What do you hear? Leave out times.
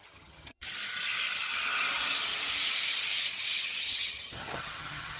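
HO-scale model freight train rolling along outdoor track, its double-stack well cars' wheels running on the rails with a steady mechanical rattle.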